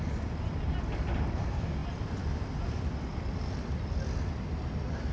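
Wind buffeting the microphone as a steady, uneven low rumble over a background of outdoor waterfront noise.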